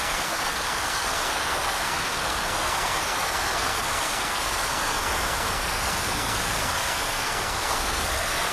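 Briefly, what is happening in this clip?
Hurricane wind and heavy rain: a steady rushing noise with no let-up.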